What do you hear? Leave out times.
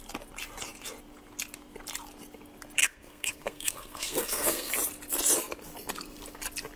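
Close-miked eating: two people biting and gnawing meat off saucy braised rib bones and chewing it, in a run of irregular short wet clicks.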